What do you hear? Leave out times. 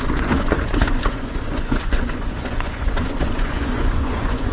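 Polygon Siskiu mountain bike riding down a dirt trail: tyre noise and the rattle and clatter of the bike over bumps, over a steady low rumble of wind on the camera's microphone.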